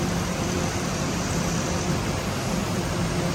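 Steady noise of electric standing fans and air-conditioning units running, with a faint low hum under it.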